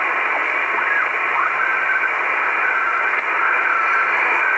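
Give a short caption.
Shortwave communications receiver in upper sideband being tuned across the 12 MHz utility band: a steady hiss of band static, with whistles sliding past as the dial crosses carriers.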